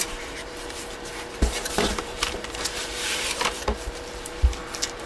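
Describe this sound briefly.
Cardboard boxes being handled.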